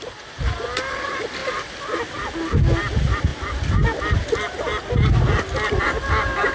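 Backyard chickens and turkeys calling: a long run of short, quickly repeated calls, with a few dull thumps.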